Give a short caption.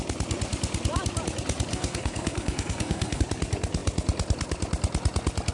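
Single-cylinder diesel 'Peter' engine driving a tubewell pump, chugging in a rapid, even beat, with water gushing from the outlet pipe into a pool.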